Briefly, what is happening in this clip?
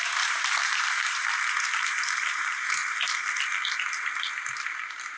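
Audience applauding, swelling quickly, holding.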